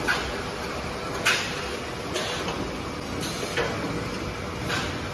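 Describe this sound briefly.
Automatic case-packing machine running.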